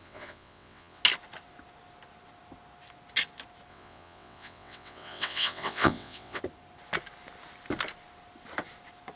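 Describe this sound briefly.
Scattered light knocks and taps as floor panels are handled and set into the wooden batten frame of a van floor.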